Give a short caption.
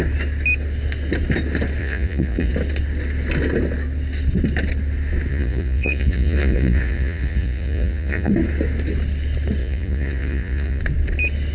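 Firefighter overhauling a charred stud wall with a hand tool: scattered knocks, clatters and scrapes of burned wood and debris being pulled apart over a steady low hum.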